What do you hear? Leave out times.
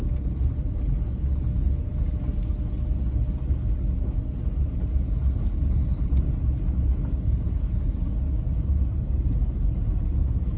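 Steady low rumble of a car heard from inside the cabin as it drives slowly, tyres rolling over gravel.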